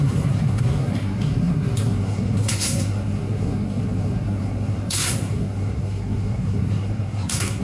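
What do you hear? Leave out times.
Roller blind's metal bead chain pulled by hand, rattling and ticking through the blind's mechanism, over a steady low hum.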